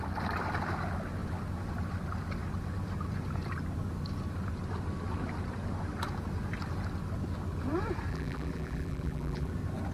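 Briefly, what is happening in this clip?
Steady low drone of distant boat engines over the harbour water.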